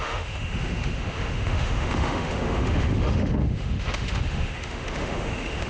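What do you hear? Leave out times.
Wind buffeting the microphone of a mountain bike riding fast down a flow trail, over a steady rumble of tyres on the trail. Scattered knocks from bumps come through all along.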